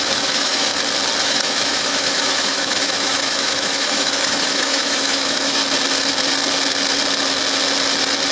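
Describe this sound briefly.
Milling machine running steadily with a whine from its gearing, its cutter cutting a helical groove into a metal shaft.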